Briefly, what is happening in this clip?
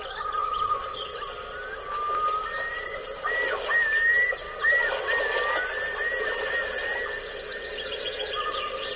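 Wolves howling in long calls, some held on one pitch and some wavering up and down, with faint bird chirps.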